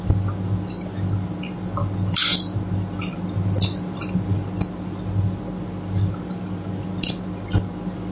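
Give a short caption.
Close-up eating sounds of a person eating rice and vegetables with her fingers: quiet chewing and wet mouth smacks.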